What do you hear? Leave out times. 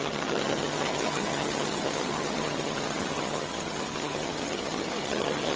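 Heavy thunderstorm downpour: a steady rush of rain pouring onto pavement.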